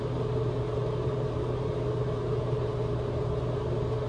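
A steady mechanical hum with a constant low drone and a faint even hiss, unchanging throughout.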